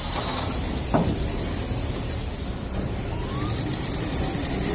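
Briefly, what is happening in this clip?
Jumbo-roll toilet paper production line running.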